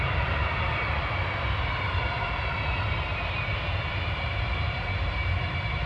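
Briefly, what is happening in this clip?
Antonov An-124-100M's four Progress D-18T turbofan engines whining as the freighter taxis and turns toward the listener, over a deep rumble. The whine is several tones together.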